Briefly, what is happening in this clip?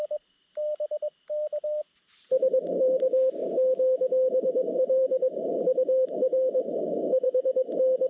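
Morse code from a Xiegu G90 transceiver: first the noisy band with a crowded pileup of CW signals.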